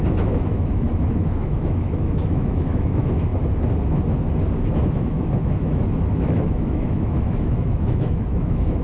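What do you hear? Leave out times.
Train running: a steady rumble with a low hum and scattered faint clicks.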